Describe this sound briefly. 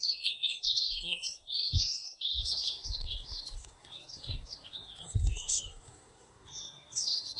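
Songbirds singing.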